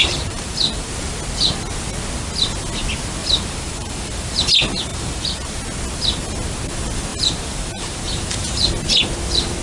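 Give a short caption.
Small birds calling with short, high chirps at irregular intervals, with a few louder, sharp calls that sweep downward in pitch.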